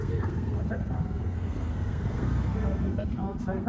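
Motorcycle engine running steadily while riding, with people's voices over it.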